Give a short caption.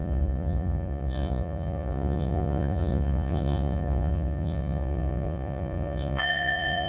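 Freight train heard from the locomotive cab while running: a steady low rumble of the loco and its wheels on the rails, with a few faint clicks.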